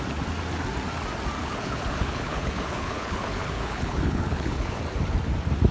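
A shallow, rocky stream rushing over stones in small cascades, a steady rush of water close to the microphone. There are a few short low bumps on the microphone near the end.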